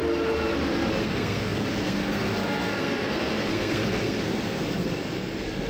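Diesel freight train sound: a horn chord that stops about half a second in, then a steady, heavy locomotive engine rumble.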